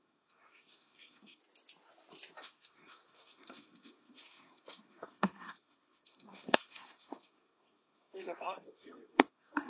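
Quick, irregular clicks, clinks and scrapes of climbing hardware and hands on rough conglomerate rock as a climber handles a quickdraw and scrambles upward, with two sharper knocks in the middle. A short breathy vocal sound comes near the end.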